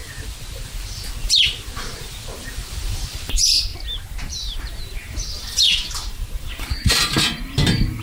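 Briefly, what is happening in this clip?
Chickens.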